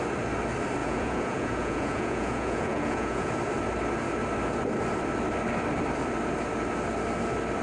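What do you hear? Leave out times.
Meitetsu 6500 series electric train running at steady speed, heard aboard motor car Mo 6461: a constant rumble of wheels on rail and running gear, with a faint steady whine.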